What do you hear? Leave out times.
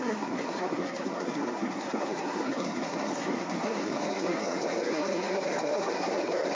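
Steady rushing roar of a gas-fired brick bakery oven's burner flame.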